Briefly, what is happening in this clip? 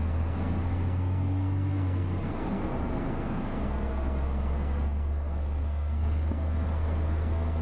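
Drilling rig machinery running steadily, a constant mechanical din with a steady hum.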